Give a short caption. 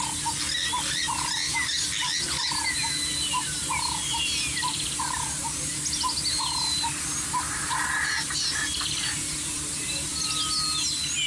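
Wild birds chirping and whistling in a busy mixed chorus.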